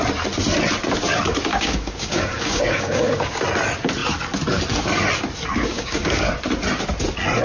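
Small white dog playing excitedly on a snow-covered wooden deck: dog noises and panting, with its paws scrabbling and scuffing on the boards in many quick taps. It is louder at the start and again near the end.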